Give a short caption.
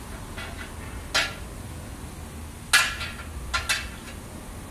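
Steel tyre levers knocking and clinking against the steel rim of a tractor wheel as the tyre bead is levered onto it. The clinks come irregularly, and a few ring briefly.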